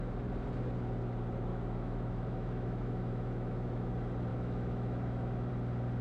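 Cessna 182's piston engine and propeller running at takeoff power during the takeoff roll, a steady drone.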